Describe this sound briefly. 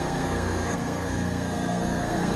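Supermarket refrigeration rack compressors running: a loud, steady mechanical hum that does not change.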